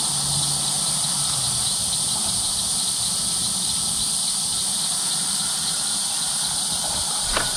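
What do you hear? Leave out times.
Insects calling steadily.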